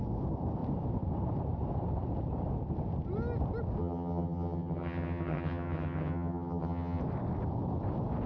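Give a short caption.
Rain pattering on a tent's flysheet.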